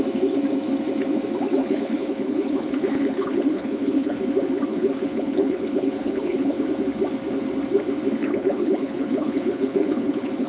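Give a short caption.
Steady bubbling and trickling of an aquarium's circulating water, with a faint steady hum.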